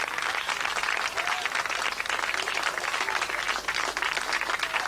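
Audience applauding: a dense patter of many hands clapping, with a few voices calling out over it.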